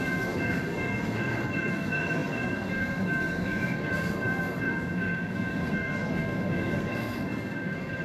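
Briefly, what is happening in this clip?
A train of empty steel ore hopper cars rolling past: a steady, loud rumble of wheels on rail, with several steady high ringing tones over it.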